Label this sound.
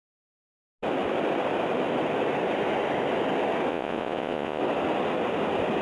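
noise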